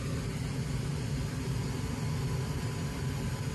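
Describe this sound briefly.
A 2002 Goodman gas furnace running on a heat call: its draft inducer motor hums steadily and the lit gas burners rush. The pressure switch has closed now that its dirty passage has been cleaned out.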